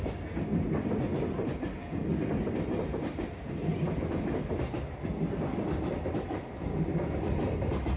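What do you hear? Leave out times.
Container freight train passing close by.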